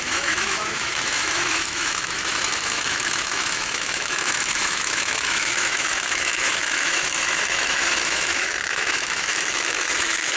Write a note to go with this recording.
A senior is moving along the sidewalk with a walker missing two wheels producing this sound of metal scraping the concrete.